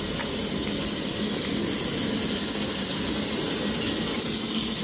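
Kitchen tap running steadily into a stainless steel sink.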